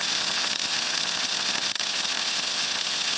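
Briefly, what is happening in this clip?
Electric arc welding on the cracked steel of an excavator bucket: the arc gives a steady, loud hiss as a weld bead is run along the break.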